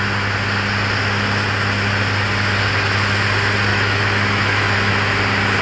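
Caterpillar D6R XL bulldozer's diesel engine running steadily with a low hum as the dozer pushes a mound of loose soil.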